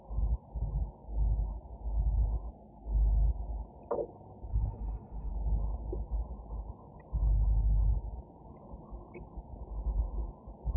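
Root pruning with scissors: one sharp snip nearly four seconds in, among repeated low rumbling bursts of about a second each.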